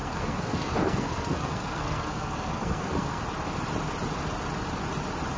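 Steady engine idling under wind noise on a carrier flight deck, with a brief louder swish about half a second in.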